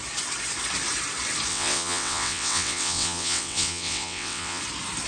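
Handheld tub sprayer spraying water onto a standard poodle puppy's wet coat, a steady hiss of spray rinsing the fur.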